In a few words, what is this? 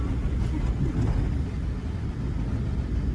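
wind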